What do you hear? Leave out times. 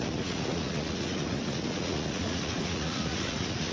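Rainstorm noise: heavy rain and floodwater rushing.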